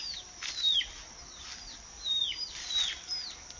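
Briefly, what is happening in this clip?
Domestic chicks peeping.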